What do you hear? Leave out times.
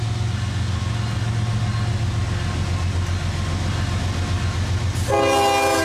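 Norfolk Southern diesel freight locomotives approach with a steady low engine drone.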